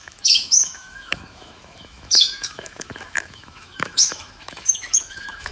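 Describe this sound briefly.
African lovebirds (Agapornis) calling.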